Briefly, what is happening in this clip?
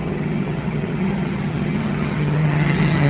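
Road vehicles passing on the street outside.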